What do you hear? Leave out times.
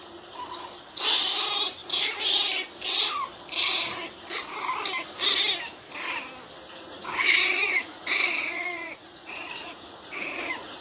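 Pinscher puppies yapping and growling as they play-fight.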